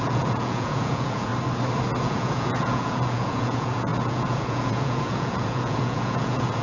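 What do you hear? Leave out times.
Steady road noise of a moving car heard from inside the cabin: a constant low engine-and-road drone with tyres hissing on the wet road.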